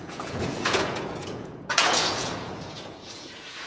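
Solid-fuel forge fire roaring under its air blast, surging sharply twice and then dying down.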